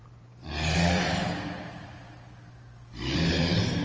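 A person's forceful exhalations, one hard breath out with each upward dumbbell punch, heard twice about two and a half seconds apart, each trailing off over a second.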